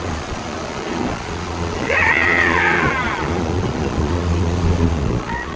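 Hurricane-simulator fan blasting wind across the microphone, a steady rush of noise. About two seconds in, a person lets out a high-pitched shriek lasting about a second.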